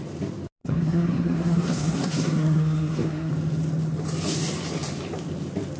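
A hand squeezing and tossing shredded cabbage, carrot and onion with flour in a steel bowl: soft rustling and squishing. A low steady hum runs under it for a few seconds after a brief dropout about half a second in.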